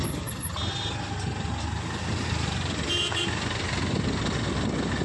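Steady wind buffeting and road rumble from a moving Honda Activa scooter riding through town traffic. Two short high beeps from a nearby vehicle come through, about a second in and again about three seconds in.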